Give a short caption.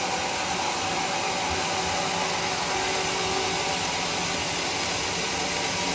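Homemade band sawmill running, its blade cutting lengthwise through a teak log with a steady machine noise.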